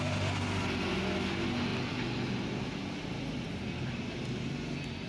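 A vehicle engine running steadily, loudest about half a second in and then slowly fading.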